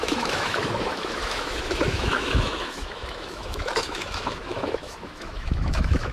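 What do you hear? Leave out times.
Paddle strokes splashing and water sloshing along an inflatable stand-up paddleboard moving down a river.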